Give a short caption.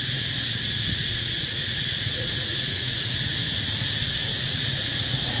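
Steady high-pitched drone of insects in the trees over a low hum.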